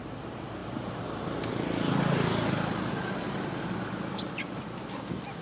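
A motor vehicle driving past: its engine hum and noise swell to a peak about one and a half seconds in, then slowly fade. A couple of faint ticks come later.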